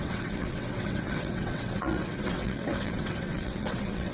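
Mushrooms and sardines sizzling softly in a wok while a wooden spatula stirs them, with one sharper knock of the spatula against the pan about two seconds in.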